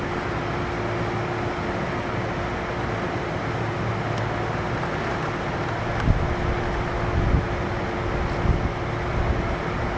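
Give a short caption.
Kintetsu 1233 series electric train standing at a station with its equipment humming steadily and a constant mid tone.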